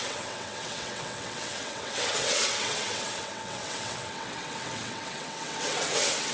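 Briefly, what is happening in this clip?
Automatic pouch packing machine with a multihead weigher and vibratory feeder running.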